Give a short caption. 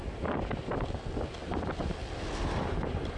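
Wind buffeting the microphone on a moving motor scooter at about 47 km/h, over a steady low road and engine rumble.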